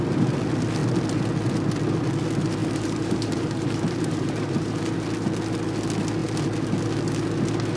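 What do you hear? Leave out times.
Car interior noise while driving in the rain: a steady rumble of engine and tyres on wet road with the hiss of rain on the car.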